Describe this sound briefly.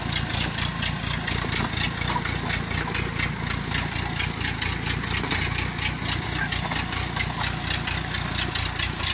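Engine of a tracked rice-hauling cart, loaded with bags of rice and crawling through deep paddy mud.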